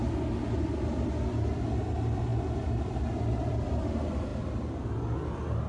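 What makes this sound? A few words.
machine rumble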